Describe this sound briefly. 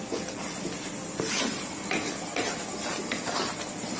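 Wooden spatula stirring thick chilli spice paste frying in a pan: scattered soft scrapes and taps against the pan over a faint steady hiss.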